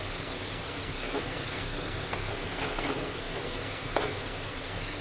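Chicken kheema with green peas sizzling and simmering in a pan, with a few light scrapes and taps of a spatula against the pan as the masala is stirred in.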